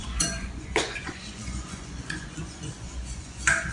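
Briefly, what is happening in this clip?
Metal wire whisk beating raw eggs in a ceramic bowl: irregular clinks and taps of the wires against the bowl's side.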